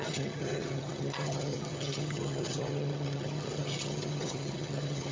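Exhibition-hall background: a steady low hum under faint distant crowd chatter, with a few sharp clicks, the loudest about one and a half seconds in.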